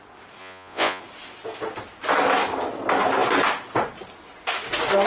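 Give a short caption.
Unbolted steel bulkhead of a Peugeot Boxer van being lifted and worked loose: scraping, rattling knocks of the metal panel against the van body, in about six short spells with pauses between.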